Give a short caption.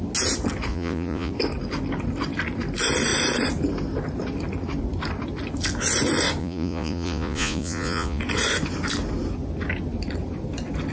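Someone eating spicy zucchini noodles.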